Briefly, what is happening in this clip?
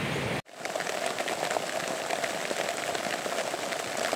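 Steady rain falling, an even hiss that breaks off abruptly a few times where the sound cuts from one shot to the next.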